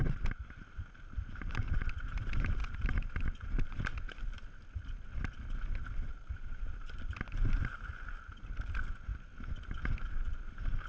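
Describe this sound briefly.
Mountain bike descending fast on dirt singletrack: wind buffeting the camera's microphone, tyres rumbling over the ground and the bike rattling.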